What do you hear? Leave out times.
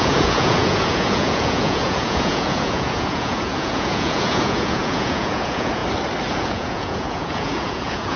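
Waves of the flooded Yangtze River washing against the bank, mixed with wind buffeting the microphone: a steady rushing noise.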